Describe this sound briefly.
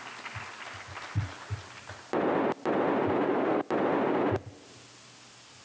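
Audience applause dies away.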